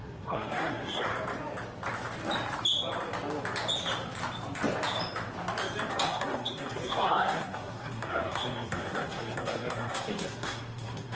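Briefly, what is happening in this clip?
Table tennis balls clicking off paddles and tables in quick, irregular succession, from rallies on several tables at once, with indistinct voices and a steady low hum beneath.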